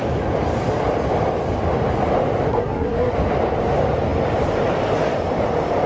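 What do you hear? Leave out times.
JR Tokaido Line electric commuter train pulling out of the platform and passing close by, with a steady rumble and clatter of wheels on rail.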